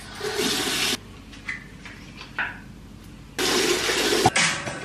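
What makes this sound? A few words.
water tap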